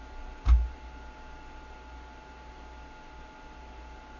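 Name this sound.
thump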